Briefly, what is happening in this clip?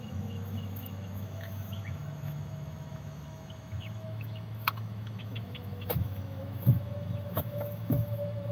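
Evening insects chirping.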